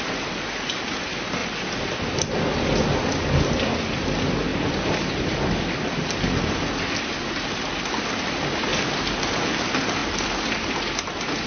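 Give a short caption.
Steady rain falling: a dense, even hiss scattered with sharp drop ticks.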